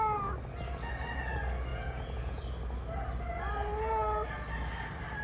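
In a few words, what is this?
rooster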